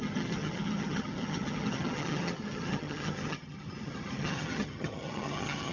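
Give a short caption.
Small 1943 Plymouth switcher locomotive's engine running steadily as it moves slowly along the track.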